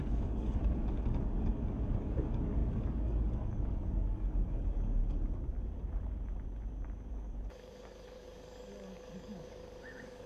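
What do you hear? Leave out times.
Cab noise of a Toyota pickup driving on a paved road: a steady low rumble of engine and tyres.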